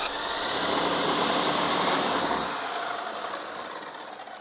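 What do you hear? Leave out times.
Bench grinder's abrasive wheel grinding an axe edge with a steady rasping hiss.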